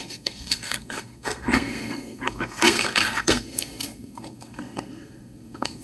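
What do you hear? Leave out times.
Scissors snipping through a thin plastic sheet: a string of sharp cuts and crackles of the plastic.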